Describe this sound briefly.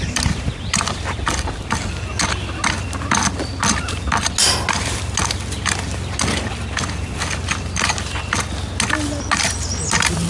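Garden hoe chopping and scraping through dry, cloddy soil, pulling dirt over a planted row of bean seeds.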